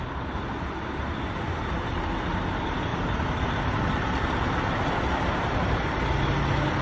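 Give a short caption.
Fire engine's motor running as the rig pulls out of the station, growing slowly louder.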